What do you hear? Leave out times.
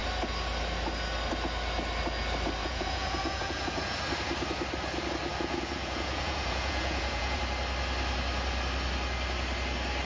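Class 57 diesel locomotive's EMD two-stroke V12 engine working hard as it pulls away.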